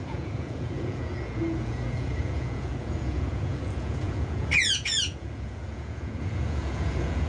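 Cockatiel giving two quick squawks, each sweeping down in pitch, about four and a half seconds in, over a steady low rumble.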